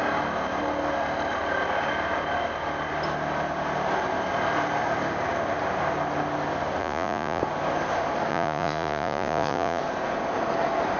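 Steady city street noise heard from a slowly moving bicycle: a constant rumble with a steady hum and no single event standing out.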